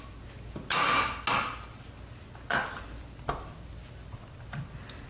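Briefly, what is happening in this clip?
Hands fitting parts onto a restored pressed-steel toy car: scattered clicks, taps and knocks as pieces are pressed and seated, with a few longer scraping sounds.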